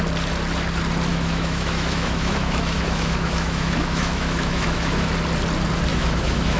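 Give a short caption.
Antila 24.4 sailing yacht's engine running steadily at low canal speed, a constant hum under an even hiss of water and wind.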